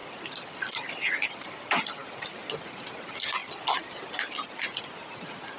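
Close-up mouth sounds of a person biting and chewing food: scattered soft crisp clicks and crunches, with one sharper click about one and a half seconds in, as samosas and raw green chillies are eaten.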